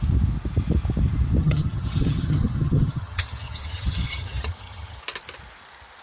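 Rustling and low bumping of a canvas tote bag holding a fuel can being handled, dense for about three seconds, then a few light clicks.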